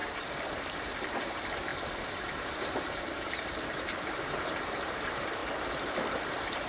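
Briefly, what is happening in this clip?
Steady outdoor background hiss, even and without rhythm.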